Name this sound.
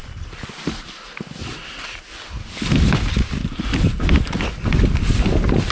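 wind noise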